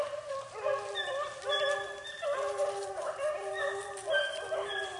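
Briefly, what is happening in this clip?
A pack of beagles in full cry on a rabbit, several hounds baying at once in overlapping voices without a break; one young hound has a high, squeaky mouth.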